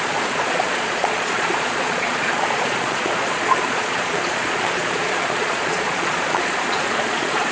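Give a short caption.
Steady rush of running water, like a rainforest stream, with a few faint sharp ticks scattered through it.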